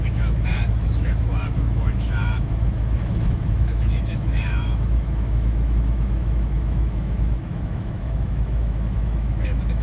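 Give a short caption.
Steady low drone of a semi truck's diesel engine and tyre noise, heard from inside the cab at highway speed.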